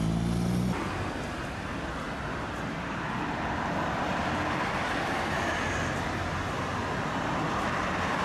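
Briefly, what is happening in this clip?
Paris fire brigade vehicles responding with sirens amid traffic noise.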